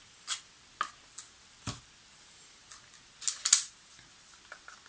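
Plastic paint cups and a wooden stir stick being handled: several separate light clicks and a dull knock about two seconds in, then the loudest moment, a short flurry of clicking and scraping, a little past three and a half seconds.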